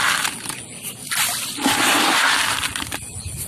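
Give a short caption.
Granular fertilizer broadcast by hand over a flooded rice paddy.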